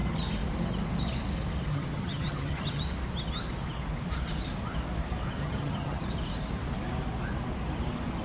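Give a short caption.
Rural outdoor ambience.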